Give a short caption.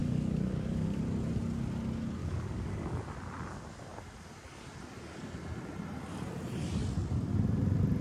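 Motorbike riding through town traffic: engine running and road noise.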